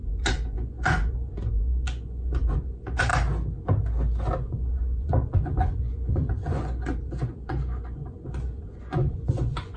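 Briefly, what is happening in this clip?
Handling a metal olive-oil tin while pouring oil into a frying pan: scattered clicks and taps as the cap is opened and the tin tipped.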